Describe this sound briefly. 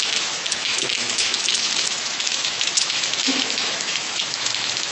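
Steady rain falling on a wet tiled terrace: an even hiss of rainfall with many sharp individual drop splashes.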